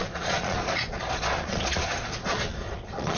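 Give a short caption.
Close-miked chewing and crunching of crisp pizza crust: a run of short, irregular crackly crunches, with light rustling of paper.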